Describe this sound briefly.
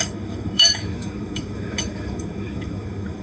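Chopsticks and a spoon clinking now and then against a large bowl of noodle soup.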